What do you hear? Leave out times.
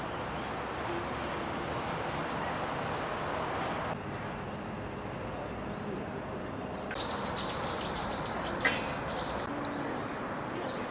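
Outdoor background hiss.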